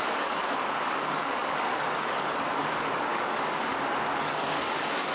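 An Irish Rail 29000-class diesel multiple unit runs into the platform, a steady rumble of engine and wheels. A sharp hiss comes in suddenly near the end.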